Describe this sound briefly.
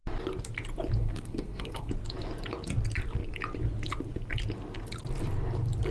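Close-miked chewing and mouth smacks of a person eating fatty mutton curry with rice, mixed with wet squelches of fingers kneading rice into the oily curry.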